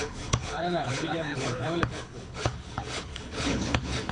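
Large butcher's knife cutting goat meat on a wooden log chopping block, in a quick series of strokes two or three a second, with a few sharp knocks of the blade on the wood.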